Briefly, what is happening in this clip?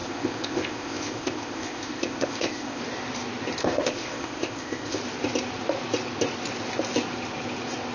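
A steel pot knocks and clinks irregularly as a hand kneads milk-soaked bread into dough inside it, over a steady low hum.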